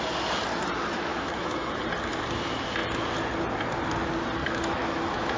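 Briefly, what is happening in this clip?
Mountain bike rolling along a dirt track: steady ride and tyre noise.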